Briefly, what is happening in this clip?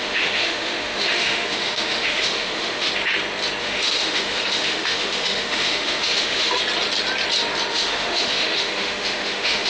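Aquarium equipment running: a steady hum with a fine, irregular crackle of moving water and bubbles.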